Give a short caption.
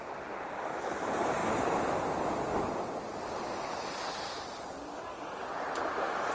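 Storm waves breaking and washing up the shore.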